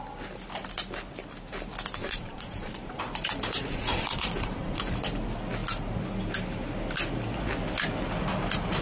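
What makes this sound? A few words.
chewing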